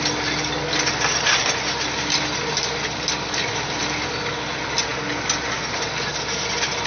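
Tractor engine running steadily while driving a Claas rotary tedder, with irregular clicks and knocks from the tedder's rotors and tines.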